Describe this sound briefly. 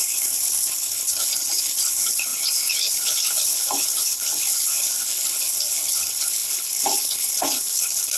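Sliced onions and shallots sizzling in oil in a pan while a spatula stirs and turns them, with irregular scrapes and taps of the spatula against the pan.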